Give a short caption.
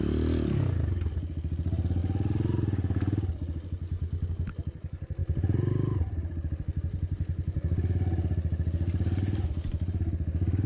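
Trail motorcycle engine running and revving up and down again and again.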